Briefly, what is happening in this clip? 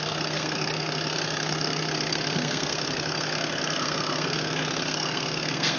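Electric motor of a National NA-250T washing machine running with a steady hum.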